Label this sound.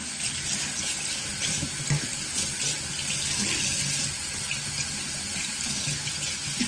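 water tap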